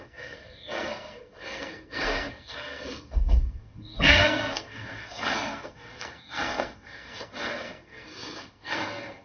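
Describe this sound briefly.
A man panting hard, quick gasping breaths one after another, out of breath from burpees and kettlebell thrusters.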